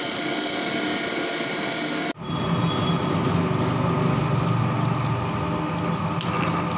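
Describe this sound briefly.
Crankshaft grinding machine regrinding the worn journal of a submersible motor rotor under a flood of coolant: a steady whine with many high tones.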